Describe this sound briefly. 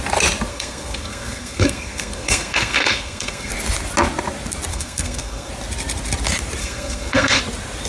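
Multimeter probe tips tapping and clicking against the SMD LEDs of an LED light board, with handling of the board.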